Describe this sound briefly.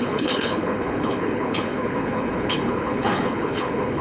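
Stainless steel spice-box cups, spoon and plates clinking as they are handled.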